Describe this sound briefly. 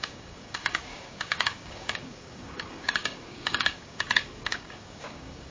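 Adjustment turret of a Schmidt & Bender 5-25x56 PMII riflescope being turned: a couple of dozen faint, sharp detent clicks, some single and some in quick runs of two to four.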